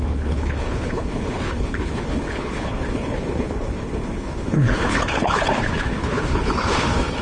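A hooked fish splashing and thrashing at the water's surface for about two seconds, starting suddenly about four and a half seconds in, over a steady low background rumble.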